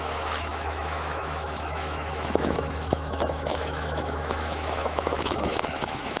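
Helicopter engine and rotor running steadily, heard from inside the cabin with the door open. From about two and a half seconds in, short knocks and rattles of someone climbing aboard, more frequent near the end.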